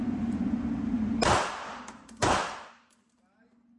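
Two rapid 9mm pistol shots from a Glock 48, about a second apart, each with a short ring-out, over a steady low drone that drops away after the first shot.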